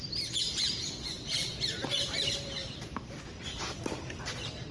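Birds chirping in the surrounding trees while a tennis ball is struck back and forth: faint, distant racket hits, then a loud, sharp crack of a racket hitting the ball about three and a half seconds in as the near player plays a forehand.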